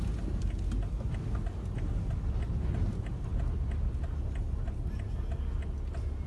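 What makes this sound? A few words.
car interior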